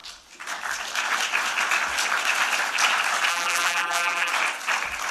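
Seated audience applauding. The clapping builds up in the first second, holds steady, and dies away near the end.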